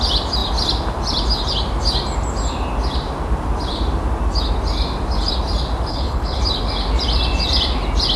Friedenthal-Park, Berlin, Germany - Beside Werkstaettestrasse 9
Warm weather, Sunday atmosphere along the cobbled road leading to the DB rail yards. Some of these old works house have been renovated, some are derelict. Sparrows chirp, a wood pigeon calls.